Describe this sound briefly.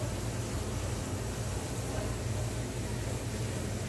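Steady low machinery hum with an even hiss over it, unchanging throughout.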